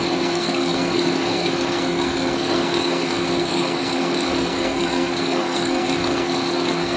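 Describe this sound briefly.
Small CNC lathe cutting metal bar stock: a steady motor whine with held tones over the cutting noise.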